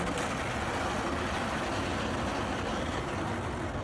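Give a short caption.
Kayak paddle strokes dipping and splashing, with water washing along a small plastic kayak as it moves across a pond.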